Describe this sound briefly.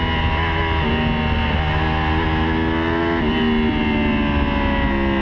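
Inline-four sport bike engine heard from on board at speed.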